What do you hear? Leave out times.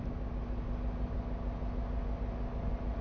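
A dhoni's inboard diesel engine running steadily under way: a constant low rumble with a steady hum that does not change in pitch or level.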